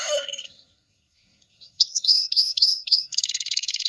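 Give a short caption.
Male domestic canary singing in phrases of rapid high trills and rolls, broken by short pauses.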